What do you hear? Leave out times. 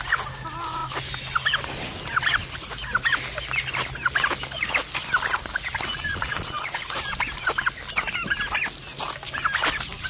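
A flock of free-ranging chickens clucking, with many short calls throughout.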